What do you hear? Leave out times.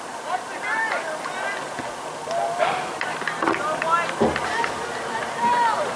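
Scattered distant voices of players and spectators calling out across a soccer field, with three sharp knocks, the last with a low thud.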